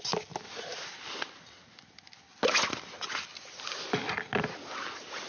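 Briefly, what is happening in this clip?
Rustling of a puffy jacket and handling of camp gear: a drink packet, a plastic mug lid and a collapsible camp mug being picked up and set down.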